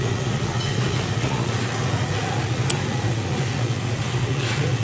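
Steady low hum of restaurant equipment at an even level, with one light click about three seconds in.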